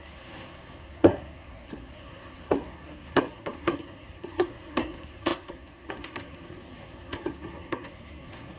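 Plastic push-in plugs being pried with a small screwdriver and wiggled out of a plastic shield behind a truck bumper: a string of irregular sharp clicks and plastic snaps, the loudest a little over half a second in.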